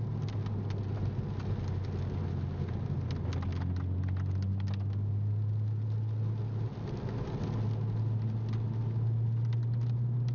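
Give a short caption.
Car engine heard from inside the cabin, its note slowly rising and falling several times as the car speeds up and eases off, with rain pattering on the car.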